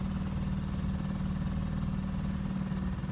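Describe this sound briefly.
Boat's outboard motor running at a steady speed, an even hum.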